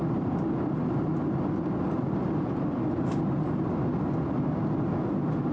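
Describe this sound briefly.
Steady cabin noise inside an airliner in flight: the even rush of airflow and jet engines, heavy in the low-mid range, with a few faint clicks.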